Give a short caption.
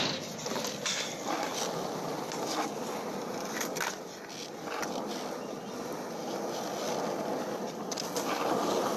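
Skateboard wheels rolling over concrete with a steady grinding rumble, broken by several sharp clacks of the board hitting the ground.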